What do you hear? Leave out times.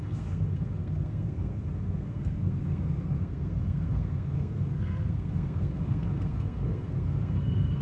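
Steady low engine and road rumble of a vehicle driving downhill, heard from inside its cabin.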